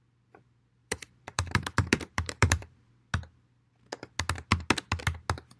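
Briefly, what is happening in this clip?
Typing on a computer keyboard in three quick bursts of keystrokes with short pauses between them.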